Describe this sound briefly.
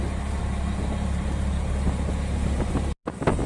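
Riding in an auto-rickshaw: a steady low engine and road hum.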